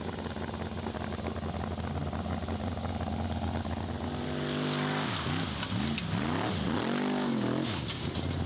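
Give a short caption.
Off-road competition buggy's engine revving hard again and again.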